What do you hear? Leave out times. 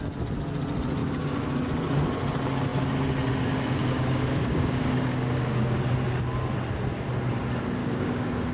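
Boat engines running steadily.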